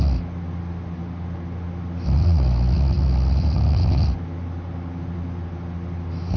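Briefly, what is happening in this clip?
A man sleeping on his back with his mouth open, snoring loudly.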